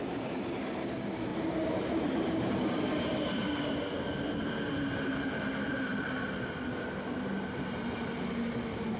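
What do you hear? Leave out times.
Siemens electric multiple unit pulling into the platform and braking, its motor whine falling steadily in pitch as it slows, over the rumble of wheels on the rails.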